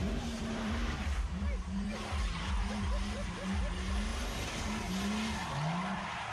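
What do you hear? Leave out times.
A car drifting.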